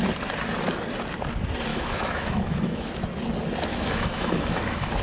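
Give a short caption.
Wind buffeting the microphone of a handlebar-mounted action camera as a mountain bike rolls along a dirt and gravel trail.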